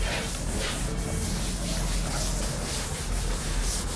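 A cloth duster wiping a chalkboard clean, in back-and-forth rubbing strokes of cloth on the board's surface.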